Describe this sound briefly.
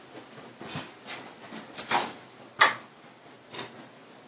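Wine glasses and a tray being set down on a wooden table: a series of light knocks and clicks.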